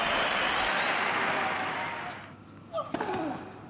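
Crowd noise that dies away over the first two and a half seconds. About three seconds in comes a single sharp crack of a racquet striking a tennis ball, with short shoe squeaks on the hard court around it.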